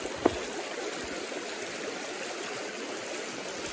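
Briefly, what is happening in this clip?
Shallow river running low over rocks, a steady rush of riffling water.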